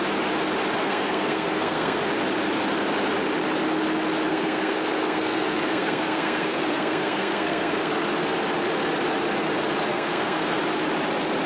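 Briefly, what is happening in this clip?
Fish washing and processing line running: a loud, steady mechanical din from the washer and conveyor machinery, with a few steady hums under it.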